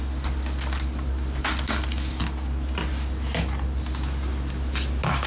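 Scattered light taps and clicks of household items being handled, then two sharper knocks near the end as things are set down on a table, over a steady low hum.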